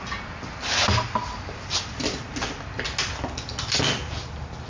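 Metal tools clinking and knocking as they are handled and picked up from a tool tray, with a sharp clink about a second in the loudest and a few lighter knocks after it.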